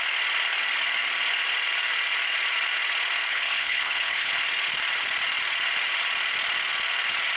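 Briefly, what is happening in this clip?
Machine drill running steadily as the bit bores down through a rusted, snapped-off exhaust manifold stud in a cylinder head.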